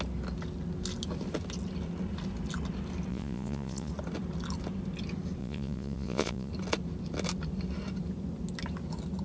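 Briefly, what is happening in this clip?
Close-up chewing and biting of crispy fried chicken, with short crunchy crackles scattered throughout, over a steady low hum.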